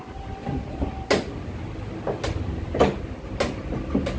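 Sharp knocks of wooden chess pieces and chess clock buttons being struck during fast blitz play, about seven at irregular spacing, over a steady low background rumble.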